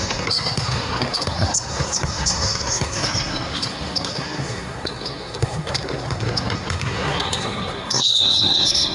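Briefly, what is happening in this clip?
Basketballs bouncing on a hardwood gym floor in a run of sharp knocks, with many short high sneaker squeaks as players cut and stop, and players' voices calling out.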